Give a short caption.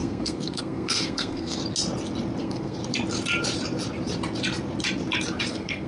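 Eating sounds: irregular crisp bites and chewing of a fried spring roll and fried rice eaten by hand, with a faint steady hum underneath.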